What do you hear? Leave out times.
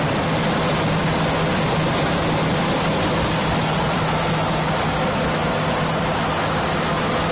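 Threshing machine running steadily at harvest, blowing out chopped straw: a constant low hum under a loud, even rushing noise that does not change.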